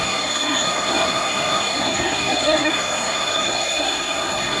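Electric motor running steadily with a constant high whine, and a lower hum that wavers slightly.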